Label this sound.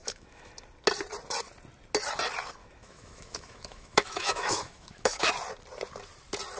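ladle stirring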